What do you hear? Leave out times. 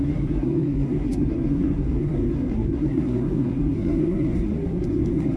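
Steady cabin noise inside a Boeing 737-800 on descent: the low, even drone of its CFM56-7B engines and the airflow over the fuselage, heard from a window seat beside the wing.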